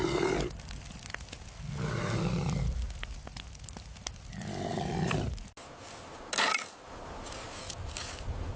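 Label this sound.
roar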